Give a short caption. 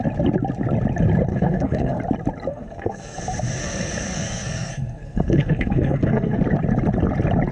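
Scuba diver breathing through a regulator, heard through the underwater camera housing.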